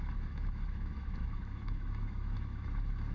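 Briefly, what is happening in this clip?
Honda Dax 70cc's small single-cylinder four-stroke engine running steadily while riding.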